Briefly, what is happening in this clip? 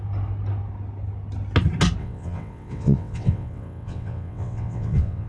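Handling noise from a Canon EOS-1 film camera body.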